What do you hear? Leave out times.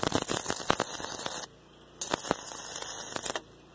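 Stick welding arc crackling as steel pipe joints are tack-welded.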